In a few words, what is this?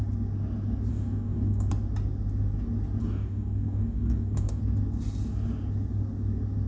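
computer keyboard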